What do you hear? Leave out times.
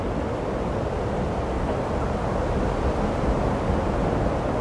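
Steady, even rumble of wind and surf.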